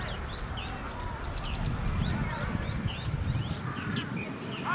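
Outdoor field sound: distant shouts and calls from soccer players, mixed with many short bird chirps, over a steady low rumble. A louder shout comes near the end.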